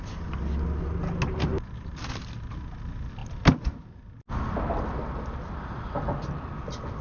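Knocks and clatter of gear being handled on the deck of a small fibreglass skiff, with one sharp, loud knock in the middle, over a low rumble that fades out after the first two seconds.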